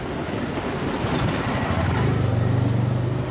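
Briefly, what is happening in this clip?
Outdoor city ambience: a steady wash of traffic noise.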